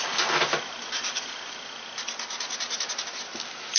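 Felt-tip sign pen colouring on drawing paper: soft scratchy strokes, then a quick run of short back-and-forth strokes at about ten a second. A single sharp click near the end.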